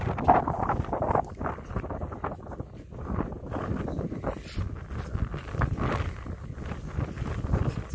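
Wind buffeting a phone's microphone, an uneven low rumble that rises and falls.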